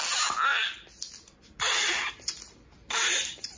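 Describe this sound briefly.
Naughty Noisy Animals pig toy.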